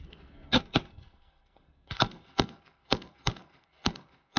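Glock 45 9mm pistol firing quickly, about ten sharp shots mostly in pairs. The loudest pair comes about half a second in, followed by three more pairs.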